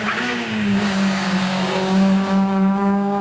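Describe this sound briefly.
Rally cars driving hard on a stage: engines revving high, the pitch dropping and climbing again with gear changes and braking.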